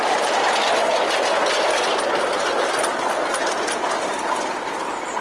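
Narrow-gauge train's open carriages rolling past on the rails with wheel clatter, the sound fading steadily as the train moves away.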